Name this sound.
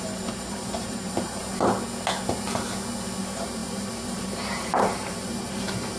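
phone case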